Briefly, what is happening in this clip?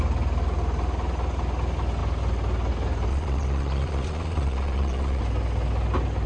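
An old pickup truck's engine idling steadily with a low, even rumble, its turbo engine holding the boat trailer on the ramp.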